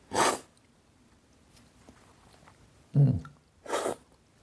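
Two loud, sharp slurps of coffee from a cupping spoon, about half a second in and about four seconds in, sucked in hard with air to spray the brew across the palate for tasting. Just before the second slurp comes a short, low voiced sound from the taster.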